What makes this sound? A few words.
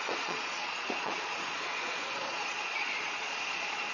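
steam locomotive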